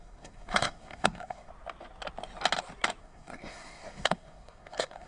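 Hands working at the seat of a Sea-Doo SPX jet ski: a handful of sharp, irregular clicks and knocks, with light handling noise between them.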